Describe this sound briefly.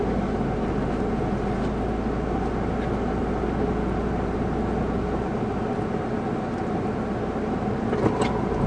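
Car running, heard from inside the cabin: a steady engine and road hum, with scattered small clicks and creaks.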